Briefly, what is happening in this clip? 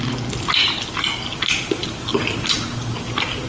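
Peeling shell-on boiled shrimp coated in Cajun garlic butter by hand, the shells crackling in irregular sharp clicks, mixed with chewing.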